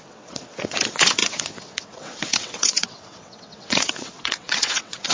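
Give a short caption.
Handling noise from a phone camera being moved and set in place: irregular crackles, rubs and knocks on the microphone, coming in clusters with short pauses.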